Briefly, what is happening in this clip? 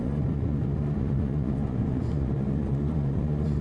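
Steady roar of engine and airflow noise heard inside the cabin of an Airbus A320 airliner in flight.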